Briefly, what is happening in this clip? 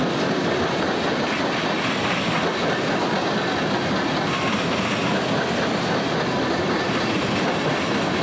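CSX freight train of tank cars and covered hoppers rolling past close by. A steady, loud run of wheels on rail with clicking over the rail joints.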